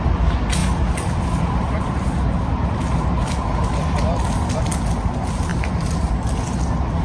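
Outdoor street ambience: a steady low rumble with scattered light clicks and faint voices.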